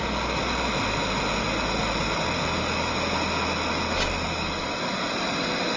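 MAP gas torch burning with a steady hiss, heating a steel repair panel so it can be stretched. One faint click comes about four seconds in.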